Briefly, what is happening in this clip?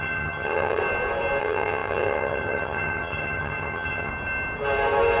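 A steady background rush.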